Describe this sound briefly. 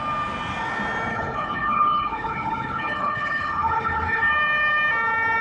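Two-tone emergency siren of Geneva fire-service ambulances, alternating between a high and a low note over road traffic.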